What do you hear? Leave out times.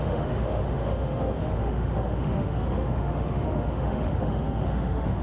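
Steady running noise of a JR West 281 series limited express train at speed, heard from inside the passenger cabin as it crosses a steel truss bridge: a constant rumble of wheels and motors with no change in pace.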